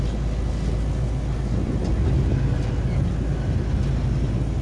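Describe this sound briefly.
Ride-on miniature park train running along its track, heard from a passenger car: a steady rumble of the train in motion, with wind buffeting the microphone.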